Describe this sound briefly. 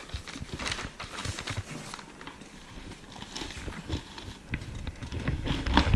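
Hands rummaging through bags, cardboard and a drawer of cables: rustling and irregular knocks and clatter of handled items, with footsteps.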